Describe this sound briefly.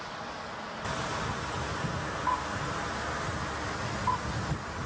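Street traffic on wet city roads.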